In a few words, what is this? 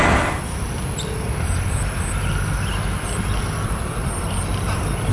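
jet airliner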